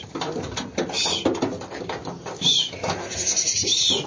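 Sheep moving on wooden boards, their hooves knocking and shuffling. A short high chirp repeats about every second and a half over the shuffling.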